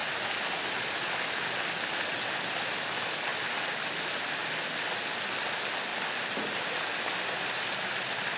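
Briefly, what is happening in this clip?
Pond fountain jets spraying up and splashing back down onto the water: a steady, even hiss of falling water.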